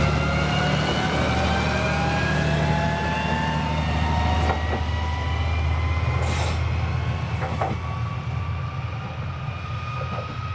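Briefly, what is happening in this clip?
Tarumi Railway Haimo 295 diesel railcar pulling away from a station.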